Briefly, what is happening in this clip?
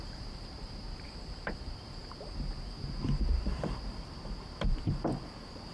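Steady high-pitched insect trill.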